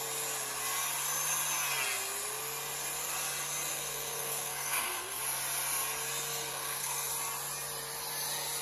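Electric sander running steadily against the log walls, a motor whine over a rough sanding hiss, its pitch dipping briefly twice, about two and four and a half seconds in.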